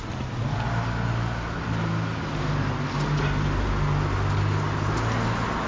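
Street traffic with a motor vehicle's engine running close by, a low steady hum that grows louder about half a second in.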